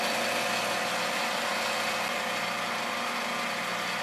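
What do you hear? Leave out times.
A small motor or engine running at a steady hum.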